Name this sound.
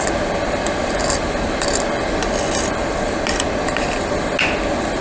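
forge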